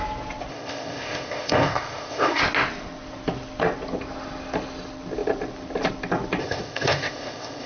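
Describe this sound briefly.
Knocks and clicks of a metal speaker-selector case being handled and turned over onto a workbench.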